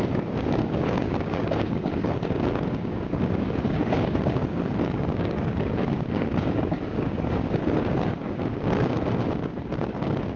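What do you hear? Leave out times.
Train of coaches hauled by a Class 37 diesel locomotive running along the line, heard from an open carriage window, with steady wind buffeting the microphone.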